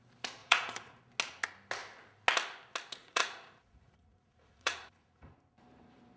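Sparse applause from a small audience: about a dozen separate sharp claps over roughly three seconds, then one last clap about five seconds in.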